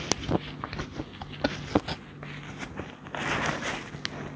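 Someone chewing a piece of dry edible clay, with scattered small crunching clicks. About three seconds in a plastic bag rustles briefly.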